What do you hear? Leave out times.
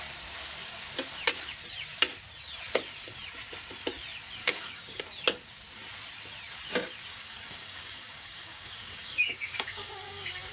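Sliced vegetables sizzling steadily in a hot steel wok while a metal spatula stirs them, scraping and clacking against the wok.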